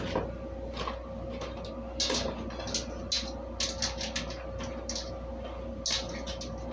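Irregular rustling and light clicks of cut vegetables being handled and packed into plastic freezer bags, over a faint steady hum.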